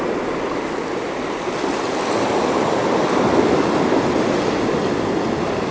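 Ocean surf breaking and washing onto the beach: a steady rush of waves that swells slightly about two seconds in.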